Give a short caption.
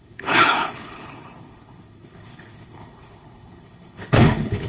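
A hard thud.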